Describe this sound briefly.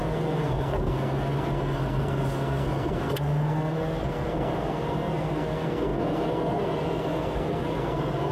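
Car engine and road noise heard from inside the cabin while driving.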